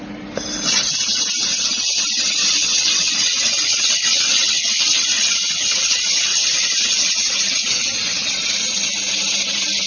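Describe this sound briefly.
3000 W handheld fiber laser welder welding 6 mm aluminium.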